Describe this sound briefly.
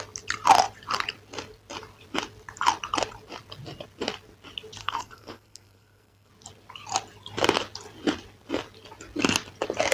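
Close-miked crunching and chewing of crumbly food: rapid crisp crackles and bites in clusters.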